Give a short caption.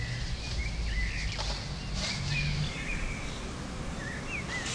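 Rustling of clothes and bags being handled, coming in patches, over a low hum, with faint short chirps recurring in the background.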